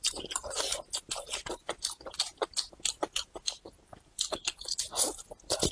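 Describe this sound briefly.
Close-miked chewing of soft braised pork belly, rice and greens, with many wet mouth clicks and smacks and now and then a chopstick scraping the plate.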